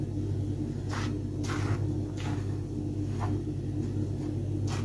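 Hands rubbing and turning toasted flour and ground seeds in a large qasriya bowl for sellou, making about five soft, short swishes over a steady low hum.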